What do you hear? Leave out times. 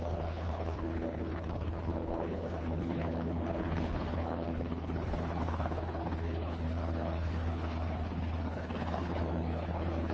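NH90 military helicopter hovering, its rotor and turbines making a steady, loud drone with a layered pitched hum.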